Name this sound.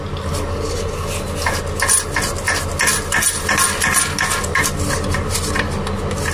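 handling noise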